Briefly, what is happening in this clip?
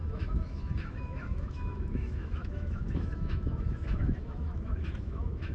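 Wind rumbling on the microphone, a steady low buffeting with scattered faint clicks through it.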